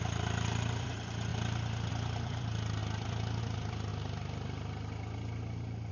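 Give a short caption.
Swaraj 735 FE tractor's three-cylinder diesel engine running steadily under load while ploughing a flooded paddy field.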